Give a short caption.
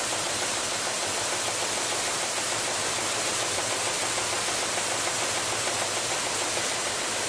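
Steady machine noise from a Yuanrox high-speed can-body welding machine running production, an even, mostly high-pitched hiss with no breaks.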